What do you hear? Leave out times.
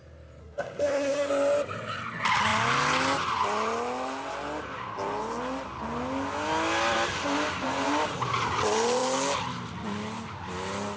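Car drifting: its engine revving up and down again and again as the tyres squeal in long bursts.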